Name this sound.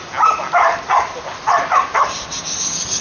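dog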